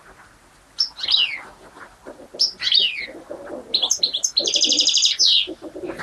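Caged European goldfinch singing: short twittering phrases, then a longer run of notes ending in a fast trill.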